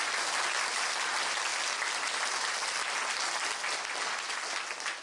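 Large seated audience applauding, a dense steady clatter of many hands clapping that gradually dies down toward the end.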